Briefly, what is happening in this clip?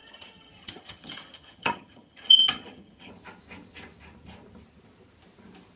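A rubber washing-machine hose is handled and its metal coupling hand-threaded onto a brass service valve, making scattered light clicks and rubbing.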